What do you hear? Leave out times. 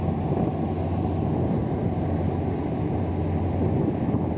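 A passenger vessel's engine running under way: a steady low drone, mixed with water rushing along the hull and wind on the microphone.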